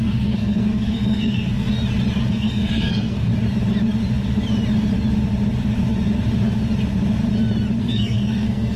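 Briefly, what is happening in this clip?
A steady engine drone runs throughout.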